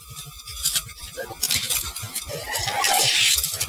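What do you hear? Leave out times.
A few faint, scattered clicks and light handling noise of plastic model-kit parts: a plastic rifle being fitted into a plastic model's hand.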